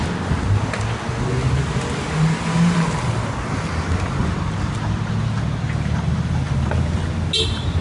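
Road traffic: a steady low rumble of vehicle engines, with a short sharp high sound near the end.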